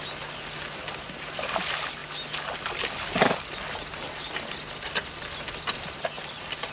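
Przewalski's horses at a waterhole: faint, scattered hoof steps and small clicks on dry mud, with one louder short sound about three seconds in.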